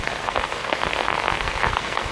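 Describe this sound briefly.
Rain pattering: a dense, irregular patter of small drops.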